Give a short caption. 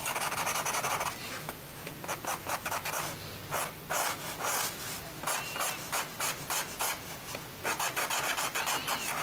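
Colored pencil scratching faintly on tan board.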